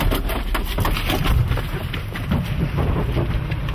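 Handling noise from a jostled handheld or body-worn camera: a low rumble with many small knocks and rustles, as the camera is carried out of a vehicle at a run.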